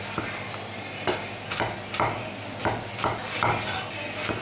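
Chinese cleaver cutting tomatoes into roll-cut chunks on a round wooden chopping block: sharp knocks of the blade on the wood, about two a second and unevenly spaced.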